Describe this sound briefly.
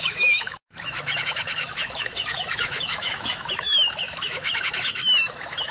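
Cucak jenggot (grey-cheeked bulbuls) calling in a dense, fast chatter of short notes.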